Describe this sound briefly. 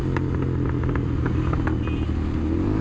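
Royal Enfield Interceptor 650's parallel-twin engine through an SS Motocorp aftermarket exhaust, pulling hard on the road. The note rises and drops again and again as the rider works up and through the gears, with a sharp crack at several of the drops.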